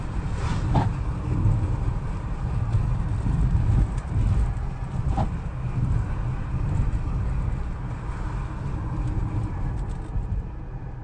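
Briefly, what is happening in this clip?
Road and engine noise heard inside a moving car's cabin: a steady low rumble.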